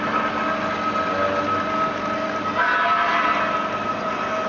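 Durma DCB-S 560 band saw running and cutting through metal stock, a steady whine over a hiss of the blade biting, with a brief extra higher whine about three seconds in.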